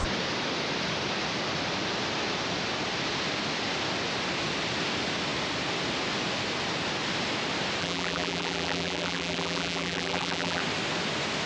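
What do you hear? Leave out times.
Waterfall.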